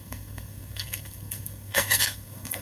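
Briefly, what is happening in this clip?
Scissors snipping small pieces from a sheet of foam adhesive squares (Stampin' Dimensionals): a dozen or so short, sharp, faint snips and clicks at irregular intervals, with light handling of the sheet.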